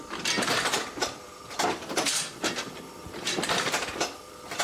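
30- to 40-year-old die cutting machine cycling, its mechanism clattering and clanking metal on metal in repeated bursts about a second apart. Its brake timing has just been adjusted so that it stops with the jaws fully open.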